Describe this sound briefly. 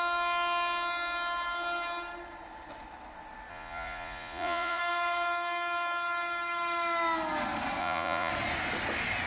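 An Indian Railways express train's electric locomotive sounding its horn in two long blasts.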